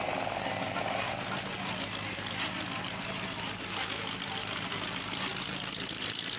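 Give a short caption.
An Oldsmobile Cutlass engine running steadily at low revs as the car creeps forward and pulls away, a steady low engine drone.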